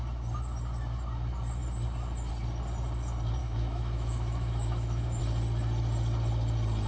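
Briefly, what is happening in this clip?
Komatsu D20P bulldozer's diesel engine running steadily.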